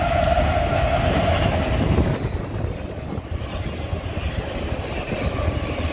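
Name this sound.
freight train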